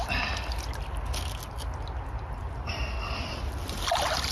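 Landing net being moved through shallow river water, with soft swishes and splashes over a low wind rumble on the microphone, and a louder short burst near the end.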